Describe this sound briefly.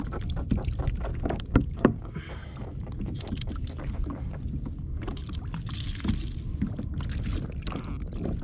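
Plastic sit-on-top kayak on the sea: water lapping against the hull over a steady low rumble, with a scattering of knocks and taps on the plastic, a few of them louder.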